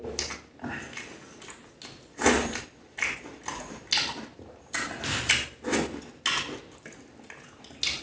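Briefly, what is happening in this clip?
Close-miked eating sounds of a man eating rice and curry with his hand: irregular wet chewing and lip smacks.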